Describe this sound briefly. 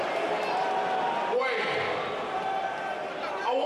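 Large arena crowd cheering and shouting, a loud dense roar of many voices in a big hall.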